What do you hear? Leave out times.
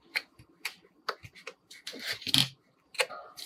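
Fingers handling a plastic tree-shaped cutter pressed into soft modelling dough: a string of short, irregular clicks, taps and rustles.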